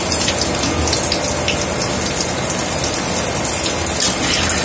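Bondas deep-frying in hot oil in a kadai: a steady, quiet crackling sizzle with scattered small pops, and one sharper click about four seconds in.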